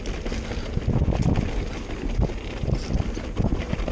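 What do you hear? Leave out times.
Mountain bike rattling and knocking as it is ridden fast over a rough dirt trail, with the rumble of tyres on dirt.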